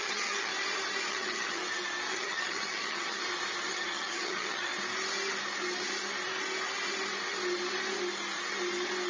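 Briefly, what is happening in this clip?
Electric sander working on a wooden door.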